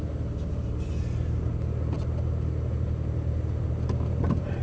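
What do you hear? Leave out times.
Aston Martin's engine idling with the car at a standstill, heard from inside the cabin as a steady low hum.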